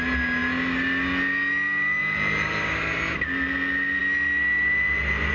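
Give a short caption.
Ginetta G50 race car's V6 engine heard from inside the cabin, revving up through the gears with a short break at each shift, and dropping in pitch on the downshifts, over and over. A steady high whine runs under it.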